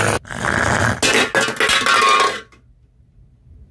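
A short rough noise, then about a second and a half of small hard objects clattering and clinking on a wooden desk.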